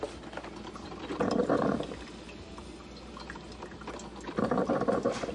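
Mr. Coffee drip coffee maker brewing, its hot water bubbling through with two louder spells, about one and a half seconds in and again near the end.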